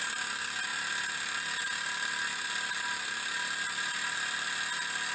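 Miniature three-cylinder steam engine running steadily under steam, with a constant high hiss.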